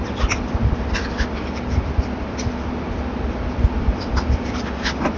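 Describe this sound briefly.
Hands handling paper on a notebook page: soft rustles and scattered light taps as a photo is pressed down and a small paper sticker is picked from its sheet.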